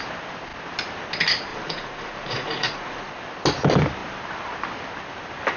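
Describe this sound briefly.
Metal engine parts clinking and knocking as a Peugeot SPX two-stroke moped cylinder and cylinder head are fitted onto the crankcase by hand. The sound is scattered light clicks and taps.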